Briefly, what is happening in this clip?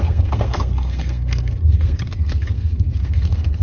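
Cardboard toy box with a plastic window being opened and its cardboard insert slid out.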